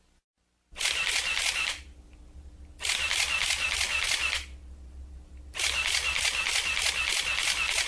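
Camera shutter firing in continuous-shooting bursts of about five frames a second. There are three bursts, the last and longest near the end.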